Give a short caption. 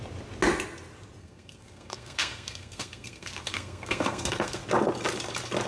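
Blocks of Z Athletic gym chalk crushed and crumbled by hand.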